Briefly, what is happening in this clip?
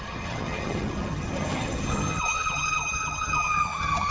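Fire engine siren.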